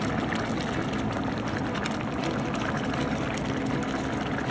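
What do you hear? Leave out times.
A pot of butternut squash chickpea curry simmering, a steady bubbling sound with many small pops.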